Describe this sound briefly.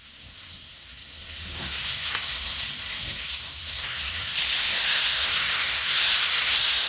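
Beef sirloin steak in olive oil sizzling in a grill pan on a portable gas stove. A few sharp clicks come first.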